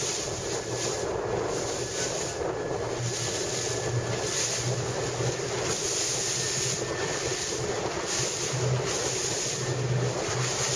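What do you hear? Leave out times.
Strong wind buffeting the microphone over the rush and slap of choppy water, with a low drone underneath.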